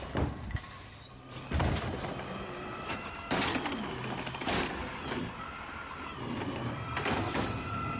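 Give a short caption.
Compressed-natural-gas automated side-loader garbage truck running, with repeated sharp knocks and bangs as plastic wheeled bins are handled and lifted.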